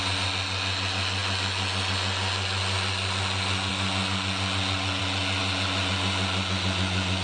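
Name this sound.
car polisher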